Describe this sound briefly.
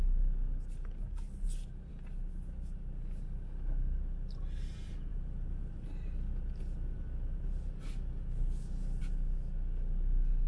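Jeep Wrangler driving on a snow-covered off-road track: a steady low rumble of engine and tyres.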